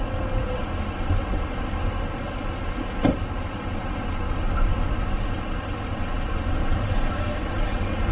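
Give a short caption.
Box ambulance driving slowly past close by.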